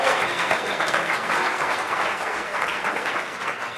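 Applause from a small seated audience, dying away steadily.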